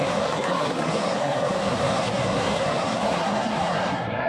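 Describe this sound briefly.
Several racing trucks' turbo-diesel engines running hard as the pack passes, their pitch rising and falling with throttle and gear changes.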